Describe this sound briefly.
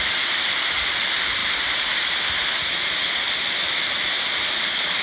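Fairy Falls, a small fan-shaped waterfall, pouring steadily onto rocks with the creek rushing below it: a constant, even rush of water.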